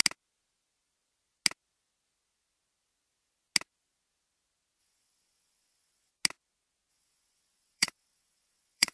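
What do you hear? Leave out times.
Computer mouse clicks: about nineteen short, sharp single clicks at irregular intervals, a few in quick pairs, with dead silence between them.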